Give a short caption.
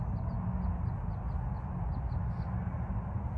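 Wind buffeting the microphone with a steady low rumble, and faint high chirps of small birds now and then.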